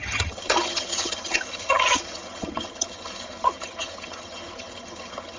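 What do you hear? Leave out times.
Crinkling and crackling of clear disposable plastic gloves as a chip is crushed over a bowl, with scattered clicks of a fork against a ceramic bowl.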